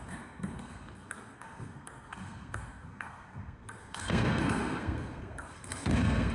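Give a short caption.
Table tennis rally: the celluloid-type ball clicking sharply off the paddles and table.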